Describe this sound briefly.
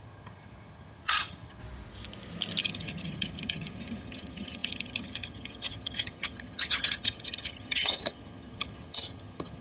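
Electric power drill running in two spells.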